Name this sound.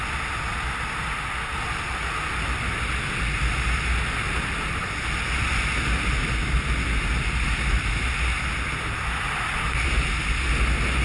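wind noise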